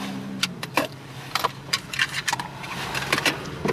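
Handling sounds in a car's cabin: a dozen or so scattered sharp clicks and light rattles as the driver puts down a sheet of paper and takes the steering wheel.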